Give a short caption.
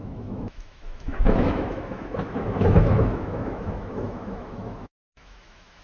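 Thunder rumbling over steady rain.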